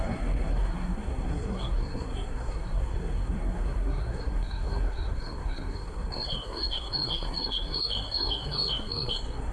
Fisksätra Holme - Le train train des oiseaux
Les oiseaux de Fiskisland ne sont pas perturbé par le train.